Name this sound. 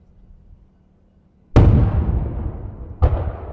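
fireworks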